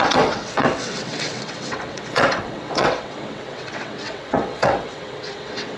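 Thin 0.016-inch aluminium sheet being bent into a flange by hand over a steel bar clamped to a workbench: about eight sharp clicks and knocks at uneven intervals, the loudest a little before halfway.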